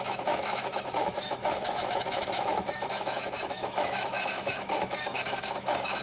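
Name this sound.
machine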